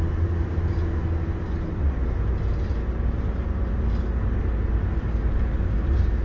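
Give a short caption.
Optare Versa single-deck bus heard from inside the saloon while driving: a steady low engine and road rumble with an engine note that shifts in pitch.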